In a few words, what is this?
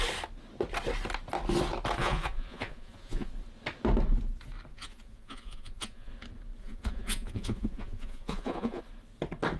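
cordless drill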